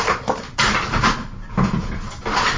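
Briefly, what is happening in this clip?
Cardboard blaster boxes of hockey cards being torn open and the card packs pulled out, with irregular tearing, rustling and crinkling of cardboard and pack wrappers and a few sharp taps and knocks.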